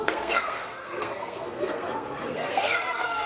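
Children's voices calling and chattering in a hall, with a few sharp clicks of ping-pong balls bouncing on a table.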